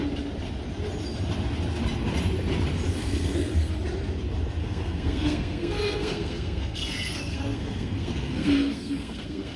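Loaded pulpwood log cars of a freight train rolling past close by: a steady rumble of wheels on rail, with wheels squealing and rail-joint clatter on and off.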